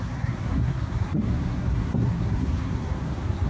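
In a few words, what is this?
boom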